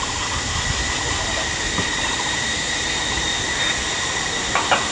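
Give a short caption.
Steady, unbroken insect chorus with a constant high-pitched drone.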